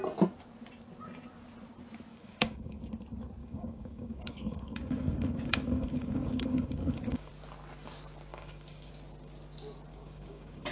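A clank of a metal lid set on a cast-iron cauldron, then a wood fire burning in a rocket stove: a low rushing with a few sharp crackles. The fire sound cuts off about seven seconds in, leaving a faint steady hum.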